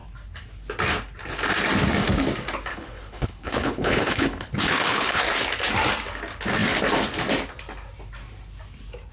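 Rustling handling noise in four bursts of about a second each, with quieter gaps between them.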